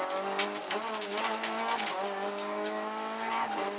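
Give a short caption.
Rally car engine heard from inside the cabin, driven hard: the revs climb and drop back several times as it changes gear. Frequent sharp clicks and knocks come through over the engine.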